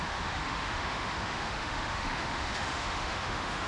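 Steady rushing of water spilling over a stepped concrete weir, with a low rumble beneath.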